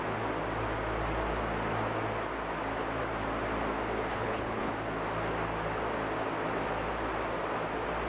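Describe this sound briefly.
Steady, even rushing air noise from room ventilation, with a low hum underneath.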